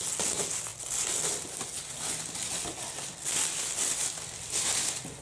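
Clear plastic bag rustling and crinkling in uneven swells as it is pulled off a suitcase-style record player, with a couple of light knocks.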